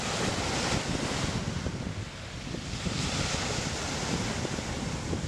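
Small waves breaking and washing up a gravel beach, with two surges of hiss, under steady wind buffeting the microphone.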